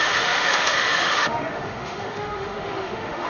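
A loud, steady hiss with several steady whistling tones in it, cut off suddenly just under one and a half seconds in, followed by crowd chatter and voices.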